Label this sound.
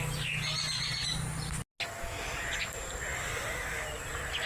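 bird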